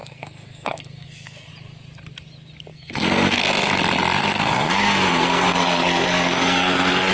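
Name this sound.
model airplane engine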